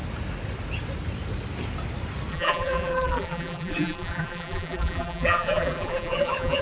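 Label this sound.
dog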